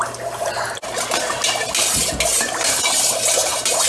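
A spoon stirring a bowl of dry-ice soda in a stainless steel mixing bowl, clinking and scraping against the metal in irregular clicks from about a second in, over the bubbling of the dry ice.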